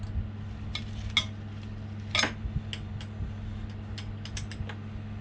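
A spanner clicking and knocking against the change gears and their fixings on a Myford Super 7 lathe as the gear train is set up and tightened, with louder knocks about one and two seconds in, over a steady low hum.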